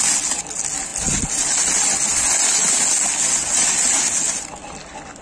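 Clear plastic packaging bag crinkling and rustling as it is handled and the gloves are pulled out of it, with a soft thump about a second in. The rustling dies down near the end.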